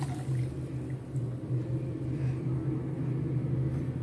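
Milk pouring in a stream into a kadai and splashing, tapering off about one and a half seconds in, over a steady low hum.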